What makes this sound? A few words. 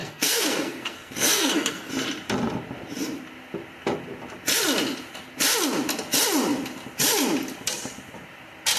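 power ratchet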